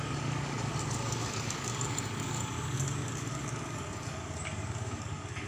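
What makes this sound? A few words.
motorcycle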